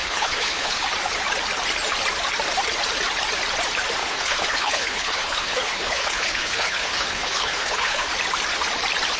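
Mountain stream flowing steadily: a continuous rush of water, dotted with many small splashes and gurgles.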